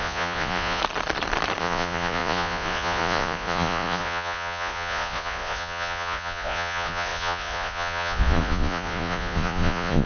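Steady rain falling on open water. A few low thumps come near the end.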